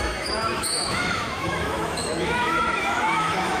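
Indoor futsal game in a large, echoing sports hall: many voices of spectators and players shouting over each other, a ball thumping at the start, and a few short squeaks of shoes on the wooden floor.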